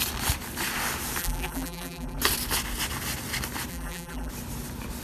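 Plastic spoon scraping and digging through a pan of oven-baked cornstarch chunks, crushing them with a dense, fine crackling crunch that starts about half a second in.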